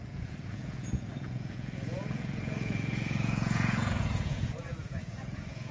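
A motorbike engine running close by: its low hum grows louder to a peak about four seconds in, then fades, as if the bike passes. Faint voices are heard over it.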